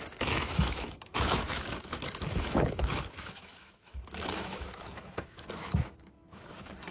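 Brown kraft packing paper crumpling and rustling as hands dig through it in a cardboard box, with a few short thumps.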